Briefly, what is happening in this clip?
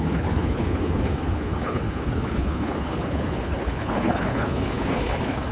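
Seoul Subway Line 9 electric train running into an underground platform behind the screen doors. A low rumble builds while an electric motor whine glides upward in pitch.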